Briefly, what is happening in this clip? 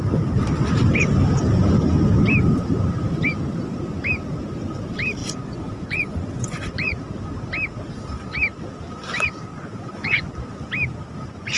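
Nightjar chick peeping.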